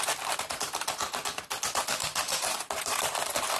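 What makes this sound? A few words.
keyboard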